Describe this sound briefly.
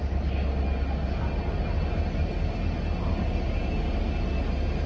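Class 69 diesel-electric locomotive passing slowly at the head of a freight train, its EMD 710 diesel engine giving a deep, steady rumble.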